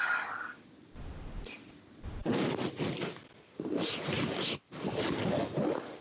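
A woman crying as she comes out of hypnosis: a brief high whimper, then three shaky, sobbing breaths.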